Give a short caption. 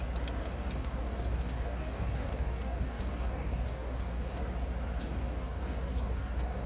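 Tractor-trailer's diesel engine running with a steady low rumble, with scattered light metallic ticks.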